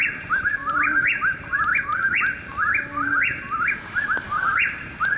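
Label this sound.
bird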